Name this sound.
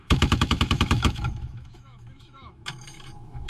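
machine gun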